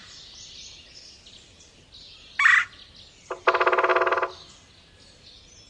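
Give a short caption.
Recorded red-bellied woodpecker sounds played in turn. First come short call notes and drawn-out "kwur" calls.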